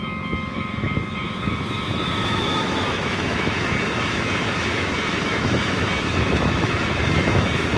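Passenger train passing close by a level crossing: a steady rumble of wheels on rails that grows slowly louder, with steady high tones above it.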